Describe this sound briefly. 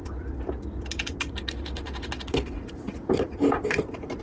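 Irregular light clicks, taps and scrapes of plastic and metal parts being handled and fitted together: 3D-printed TPU wheel guards and frame rails pushed onto the robot's metal body plates and set down on a wooden bench.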